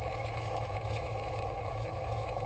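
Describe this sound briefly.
Steady rumble and hiss of a road bicycle climbing a rough road, with a few sharp clicks.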